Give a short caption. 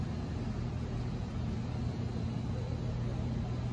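Steady low rumble and hum of background noise, unchanging throughout, with no distinct hoofbeats or knocks standing out.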